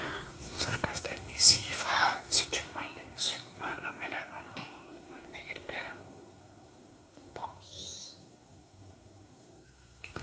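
A man whispering close to the microphone, with sharp hissing consonants, trailing off about five and a half seconds in. A brief high chirp comes about seven and a half seconds in.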